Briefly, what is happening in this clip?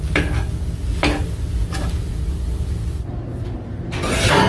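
Slotted spatula stirring turkey-and-potato samosa filling in a stainless steel frying pan.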